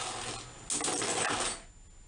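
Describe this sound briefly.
Two Beyblade Burst spinning tops whirring and scraping across a plastic stadium floor, with sharp clacks as they hit each other.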